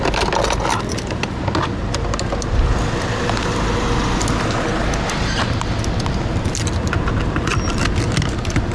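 Motorbike running, a steady low rumble with many short clicks and rattles.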